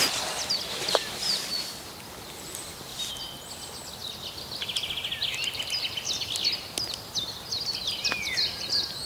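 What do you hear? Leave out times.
Wild songbirds chirping and trilling, several calls overlapping.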